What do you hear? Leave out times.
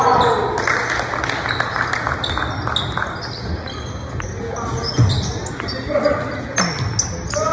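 Sound of a basketball game in a gym: the ball bouncing on the hardwood court, with sneakers squeaking and players and spectators shouting.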